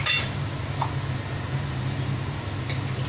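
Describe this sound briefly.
Kitchen utensil sounds against a steel cooking pan as a curry is stirred with a wooden spatula: a few light knocks.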